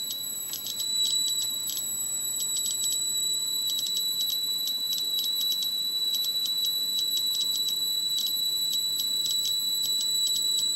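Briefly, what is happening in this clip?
Homemade Geiger counter with a 7317 pancake tube clicking. It starts with a few scattered background clicks.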